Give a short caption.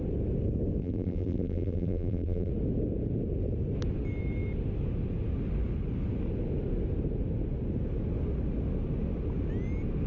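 Steady, loud wind rumbling on the microphone of a paraglider pilot in flight.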